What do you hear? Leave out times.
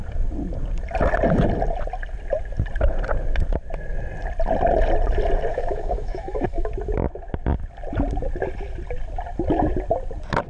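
Water sounds recorded underwater: a steady, muffled low rumble and gurgling of moving water, with many sharp clicks scattered throughout.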